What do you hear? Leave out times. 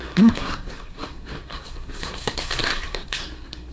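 Crinkling and rustling of a metallised crisp bag being handled, in irregular bursts, mixed with crunching and chewing of crisp, ridged chip ribbons.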